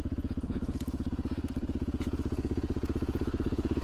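Yamaha four-stroke single-cylinder enduro motorcycle engine running at steady, even revs while the bike pushes through undergrowth, with a couple of brief sharp cracks over it.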